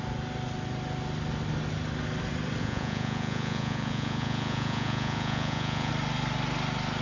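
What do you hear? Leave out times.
1969 Ford 140 garden tractor's engine running at a steady speed, used for mulching leaves.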